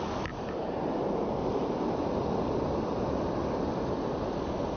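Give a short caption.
Steady rush of river water spilling over a low weir.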